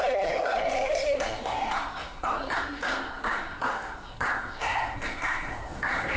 Convento de S.Francisco Carreira de S.Francisco 7O5O-16O Montemor-o-Novo - Convento
Montemor-o-Novo, Portugal, 21 June